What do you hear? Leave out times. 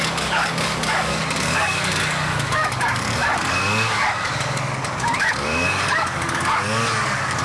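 The small engine of a lure-coursing machine running steadily, with a dog barking and yelping excitedly over it again and again.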